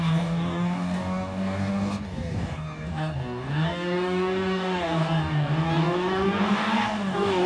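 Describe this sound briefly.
Historic rally car engines revving hard, their pitch rising and falling again and again with gear changes and lifts of the throttle.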